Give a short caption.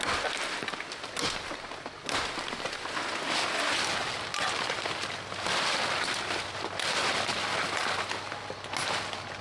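Machete chopping into branches and brush.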